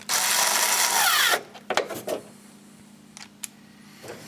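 Cordless drill running for about a second as it drives a window regulator mounting screw into a Jeep Wrangler door panel, then a few light clicks.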